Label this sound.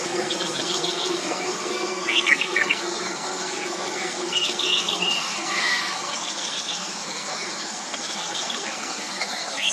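bird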